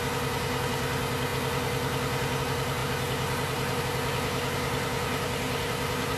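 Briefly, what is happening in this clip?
Hino truck's diesel engine idling steadily while it warms up.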